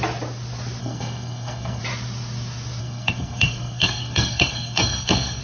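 Hammer tapping a brass punch on the rusted, stuck pad retaining pin of a 1968 Camaro's Delco Moraine four-piston disc brake caliper, to drive the pin out. Seven sharp metallic taps, each ringing briefly, about three a second, starting about three seconds in; the first is faint.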